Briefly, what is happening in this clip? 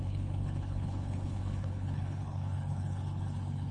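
John Deere 26G mini excavator's diesel engine running, its pitch rising and falling as the hydraulics work the boom, with a few sharp clanks.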